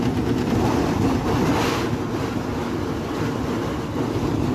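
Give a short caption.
A 15 kg top-loading washing machine spinning its tub at high speed, a steady motor hum under a fast, continuous rattling and knocking as the out-of-balance tub shakes in its frame.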